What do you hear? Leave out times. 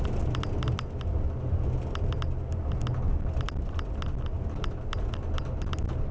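Scania bus driving along at steady speed, heard from inside the cabin: a continuous low engine and road drone.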